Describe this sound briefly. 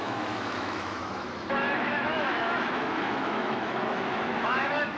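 Winged dirt-track sprint cars racing, their V8 engines running hard together.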